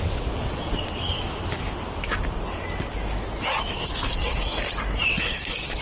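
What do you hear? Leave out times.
Footsteps of a person and a dog on a leaf-covered woodland dirt path, with scattered sharp ticks.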